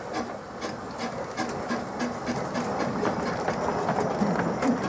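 Small narrow-gauge steam locomotive moving slowly on its track, with a run of clicks and knocks from its wheels and motion, growing louder as it approaches.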